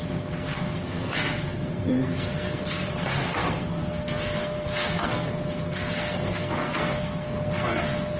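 Several sharp slaps and thuds, a second or two apart, of forearms striking arms as punches are blocked and parried in a martial-arts blocking drill.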